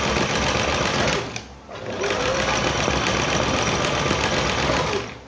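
Domestic sewing machine stitching fringed trim onto fabric in two runs: a short pause about one and a half seconds in, then it runs again and stops about four and a half seconds in.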